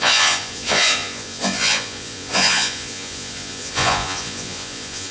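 Diced onion dropped into hot vegetable oil in a frying pan, sizzling, with about five sharp taps and spatters as more pieces go in, the last about three and a half seconds in.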